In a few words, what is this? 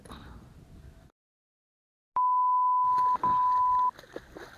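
bleep tone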